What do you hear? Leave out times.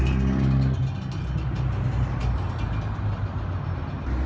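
City street traffic noise: road vehicles passing, a steady rushing haze. The sound changes abruptly several times, as one short outdoor recording gives way to the next.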